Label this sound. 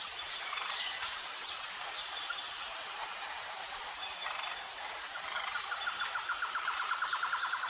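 crickets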